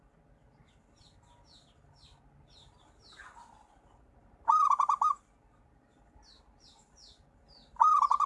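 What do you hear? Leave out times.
Zebra dove (perkutut) cooing.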